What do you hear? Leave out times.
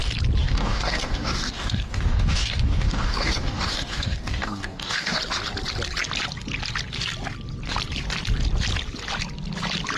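Fish thrashing in shallow, muddy water, making a quick, irregular run of splashes and slaps.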